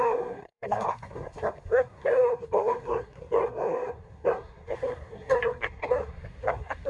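A drawn-out dog whine that breaks off under half a second in, then dogs barking over and over, about two barks a second, alarmed by a fake tiger dragged toward them.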